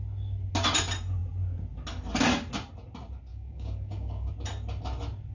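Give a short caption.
Steel .50 cal ammo can stove and its lid clanking and knocking as it is handled and set down on a workbench.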